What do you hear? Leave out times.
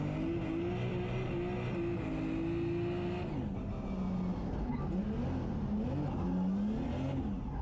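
Turbocharged BMW M3 drift car's engine, heard from inside the cockpit, running hard.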